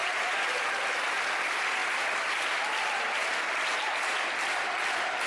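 Concert audience applauding steadily. In the second half the clapping falls into a regular beat of about three claps a second.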